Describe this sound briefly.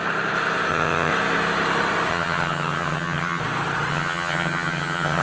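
Land Rover Defender D300's 3.0-litre inline-six turbo diesel running at low revs under load as it crawls over rock.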